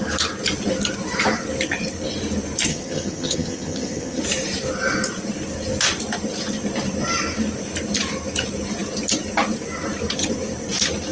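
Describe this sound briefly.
Scattered clinks and taps of serving spoons and fingers against stainless steel bowls during a meal eaten by hand, over a steady low hum.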